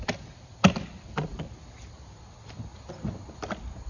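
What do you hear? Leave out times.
A run of about nine irregular, sharp knocks and clicks, unevenly spaced.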